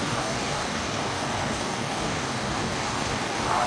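Steady rushing noise with no distinct events. Faint voice-like tones come in near the end.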